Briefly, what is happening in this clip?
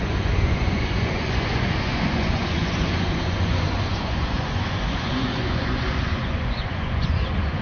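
Steady low rumble and hiss of outdoor traffic noise, even throughout with no distinct events.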